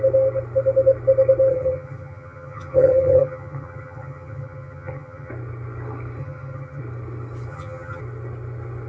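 Morse code from the KPH San Francisco coast station received on a shortwave SDR in upper sideband: a mid-pitched tone keyed in dots and dashes for about two seconds, then one more short group near three and a half seconds in, closing the marker message with "K" (go ahead). After that only steady receiver hiss with a low hum.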